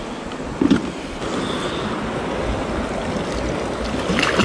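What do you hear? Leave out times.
Steady rush of flowing water.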